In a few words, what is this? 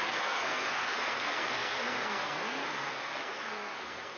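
applause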